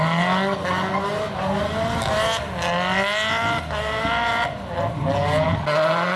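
Nissan Silvia S13 drifting: the engine revs climb and fall over and over as the driver works the throttle, with the rear tyres squealing and scrubbing under wheelspin. The low rumble drops away about five and a half seconds in while the revs build again.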